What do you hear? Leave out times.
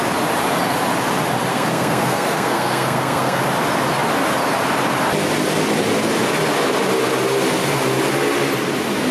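Steady city road traffic: a continuous wash of engines and tyres.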